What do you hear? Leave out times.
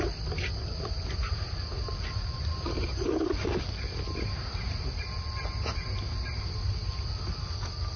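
Steady high-pitched drone of forest insects, with a low rumble underneath.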